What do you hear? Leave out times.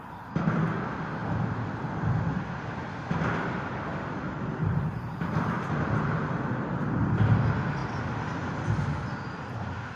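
Road traffic crossing the bridge overhead.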